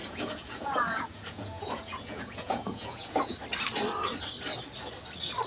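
Caged laying quail calling faintly with short, soft chirps and clucks, with scattered small taps and rustles as they move about.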